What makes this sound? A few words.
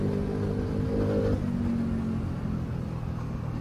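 scooter engine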